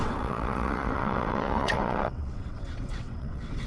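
Road traffic from a passing car, a steady rush that stops abruptly a little after two seconds in. It comes with a sharp click at the very start and another about two seconds in.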